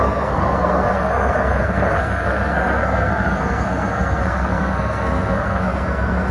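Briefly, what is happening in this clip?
Radio-controlled scale truck running steadily.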